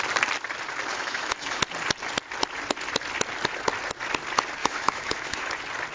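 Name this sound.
applause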